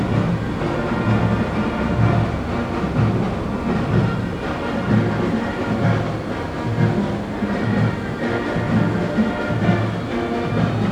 Nengren St., Xindian Dist., New Taipei City - Pipe Band
Pipe Band, High School pipe band practice
Zoom H4n + Rode NT4